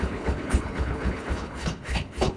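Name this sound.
electric motor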